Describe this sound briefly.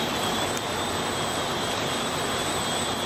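Steady machinery noise of a running bottle-handling conveyor line: modular plastic belt conveyors carrying plastic bottles and merging them from two lanes into one.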